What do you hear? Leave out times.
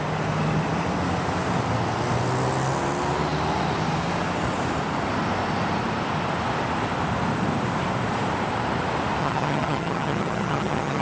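Steady rumble of a twin-engine jet airliner's engines as it lands and slows on the runway.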